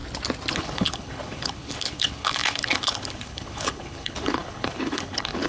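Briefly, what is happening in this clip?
Crisp food being bitten and chewed: crunchy baked chicken wings and prawn crackers, many sharp crunches.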